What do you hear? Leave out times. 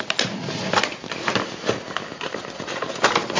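Craft paper crinkling and rustling as it is folded and creased by hand around a paperboard slipcase.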